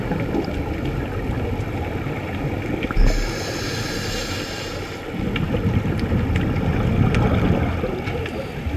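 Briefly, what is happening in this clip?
Scuba regulator breathing underwater, heard through a camera housing: a short hissing inhale.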